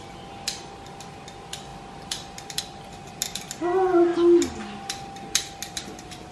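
Handheld metal sifter being squeezed and shaken, its mechanism clicking irregularly as powdered sugar is dusted over pancakes, about one or two sharp clicks a second. A short vocal sound comes in about halfway through.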